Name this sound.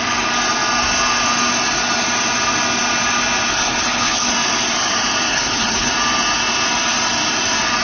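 hair dryer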